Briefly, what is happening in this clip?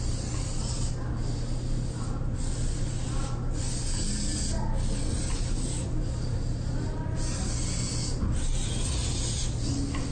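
Servo motors of a small bipedal walking robot whirring in a string of short, hissy bursts as it takes step after step, with brief pauses between movements.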